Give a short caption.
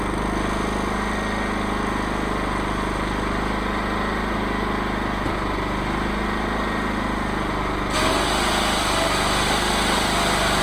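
Engine-driven chainsaw mill running steadily.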